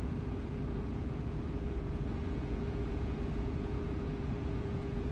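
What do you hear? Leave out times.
Steady cabin noise of an Airbus A320 in flight: a low rumble of engines and airflow with a constant mid-pitched hum on top.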